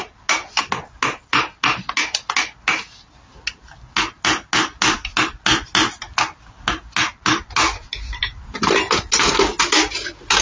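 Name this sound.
hammer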